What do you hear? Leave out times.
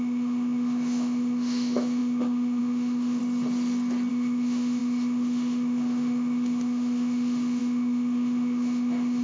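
Tool post grinder running steadily with a constant high hum, its mounted grinding wheel set up for internal grinding of a collet chuck bore on the lathe. A few faint clicks.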